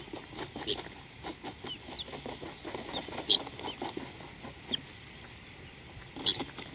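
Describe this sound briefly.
Wild outdoor soundscape: a steady high insect drone with frequent short high bird chirps.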